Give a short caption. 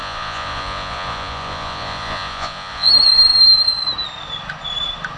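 Motorcycle running at low speed on a wet road, with engine, tyre and wind noise on a helmet-mounted microphone.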